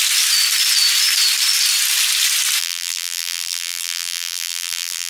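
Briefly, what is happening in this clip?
Steady rain pattering on leaves, heard as an even hiss.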